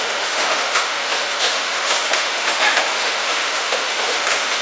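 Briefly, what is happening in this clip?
Steady rain falling into a puddle among wet fallen maple leaves: an even hiss with many sharp, separate drop ticks and small splashes.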